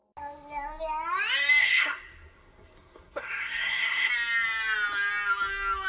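Domestic cat meowing twice: a short call that rises in pitch, then a long drawn-out call that sags slightly at the end.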